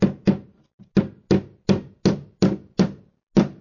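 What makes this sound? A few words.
hammer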